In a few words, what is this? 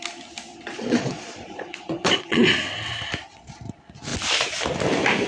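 VCR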